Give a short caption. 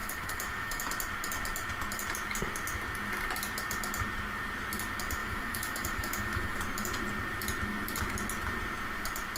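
Computer keyboard keystrokes, faint and in quick irregular clusters, with a thin steady whine underneath.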